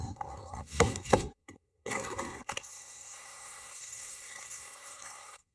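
A knife chopping celery on a wooden cutting board, a few sharp chops in the first second and a half. Then diced carrot, celery and onion sizzling in a pot for about three and a half seconds, cutting off suddenly.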